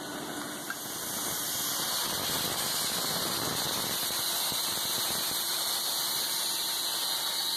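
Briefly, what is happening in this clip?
Envelope folding and gluing machinery running.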